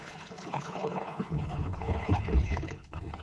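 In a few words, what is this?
fish splashing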